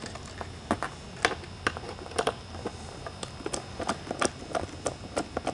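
Screwdriver turning small screws out of a Whelen M6 lighthead's aluminium back: a faint run of small irregular clicks and ticks, several a second.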